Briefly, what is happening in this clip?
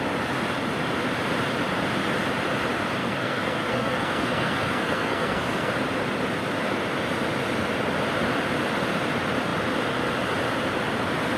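Steady loud hissing roar of an Antonov An-26's turboprop engines running on the ground.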